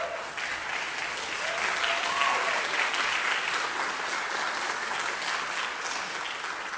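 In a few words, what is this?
applause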